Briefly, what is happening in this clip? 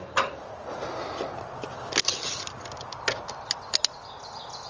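Irregular sharp metal clicks and clanks from the sawmill bed's hardware as a log is adjusted and raised on the mill's toe boards, with quieter knocks in between.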